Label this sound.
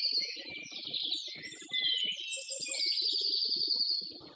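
bird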